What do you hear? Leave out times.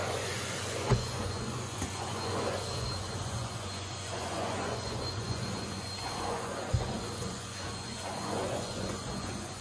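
Numatic James cylinder vacuum cleaner running steadily while its floor head is pushed across the floor, with a few sharp knocks along the way.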